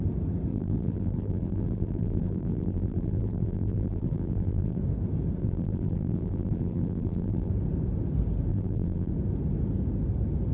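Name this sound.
jet engine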